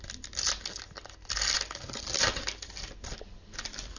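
Foil wrapper of a Revolution basketball card pack being torn open and crinkled by hand: a few short rips, at about half a second, around a second and a half, and about two and a half seconds in, with lighter crinkling between.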